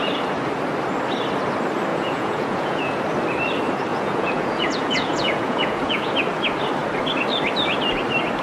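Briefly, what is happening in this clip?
Many small birds chirping and trilling over a steady rushing background noise.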